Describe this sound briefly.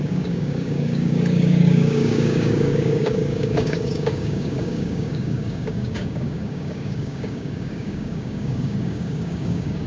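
Engine and road noise of a vehicle driving through town traffic.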